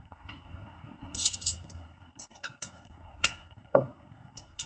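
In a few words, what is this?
kitchen utensils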